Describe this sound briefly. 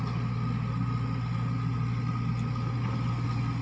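Sany SY55C mini excavator's diesel engine running steadily as the machine tracks across rough ground, with a few sharp metallic clanks now and then.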